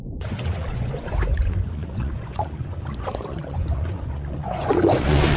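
Underwater ambience: a steady low rumble with scattered bubbling and gurgling clicks, swelling louder about four and a half seconds in.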